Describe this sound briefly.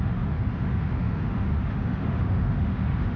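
Road noise inside a car's cabin at freeway speed: a steady low rumble of tyres and engine.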